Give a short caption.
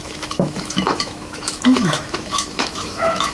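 Spoons clinking and scraping against plates during a meal, with a few sharp clinks scattered through.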